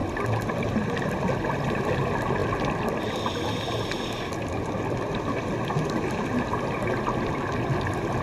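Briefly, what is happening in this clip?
Underwater sound of a scuba dive picked up through a GoPro housing: a steady rush of water and bubbles.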